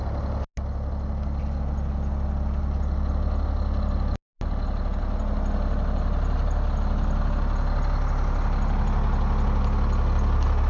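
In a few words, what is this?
truck engine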